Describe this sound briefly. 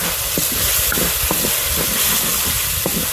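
Chopped tomatoes and green chillies sizzling in hot ghee in a clay cooking pot, stirred with a wooden spoon that clicks and scrapes against the pot many times.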